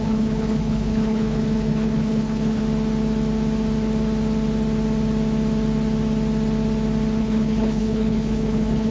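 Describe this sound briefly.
Steady hum made of several constant tones over an even hiss, unchanging throughout: background noise on a silent cine-film soundtrack, with no sound of the aircraft in it.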